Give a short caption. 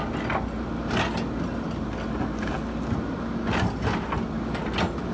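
Caterpillar hydraulic excavator's engine running steadily under digging load, with irregular sharp knocks and cracks as the bucket tears into soil and tree roots.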